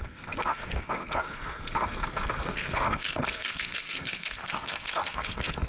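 Dense, irregular clicks and knocks of an indoor airsoft fight, with no steady rhythm.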